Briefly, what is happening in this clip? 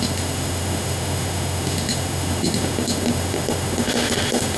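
Long fingernails tapping and clicking on a small square glass mirror in irregular flurries of light taps.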